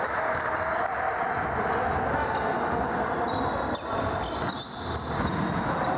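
Volleyball served and struck back and forth in a rally: several sharp hits on the ball, mostly in the second half, echoing in a gym hall over steady players' chatter.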